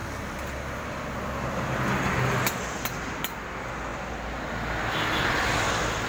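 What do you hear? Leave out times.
Crows cawing repeatedly in the open, over a low background rumble. Several quick clusters of sharp clicks or taps are heard.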